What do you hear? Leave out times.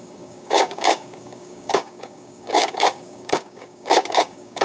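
A Nerf Fortnite BASR-L bolt-action dart blaster being cycled and fired repeatedly: a series of sharp plastic clicks and snaps as the bolt is racked and the trigger pulled.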